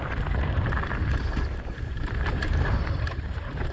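Wind buffeting the camera microphone while a mountain bike rolls fast downhill over dirt and dry leaves, with scattered clicks and rattles from the bike.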